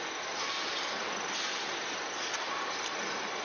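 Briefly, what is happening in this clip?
Croissant production line running: a steady mechanical clatter and hum from the conveyor and rotary dough-cutting rollers, with indistinct voices in the factory.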